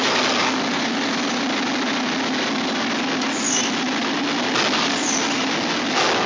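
Forge-shop machinery running: a loud, steady mechanical drone with a constant low hum.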